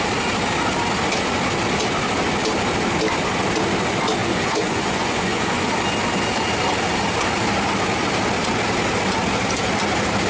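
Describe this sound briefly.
Band sawmill running, its blade sawing through a log: a steady, loud mechanical din with scattered clicks.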